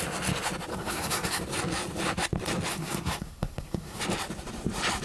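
Pen writing on paper on a clipboard close to the microphone: continuous scratchy strokes, with a couple of sharper clicks about two and a half seconds in and near the end.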